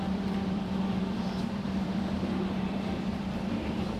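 Steady low hum of a Singapore MRT train standing at the platform with its doors open.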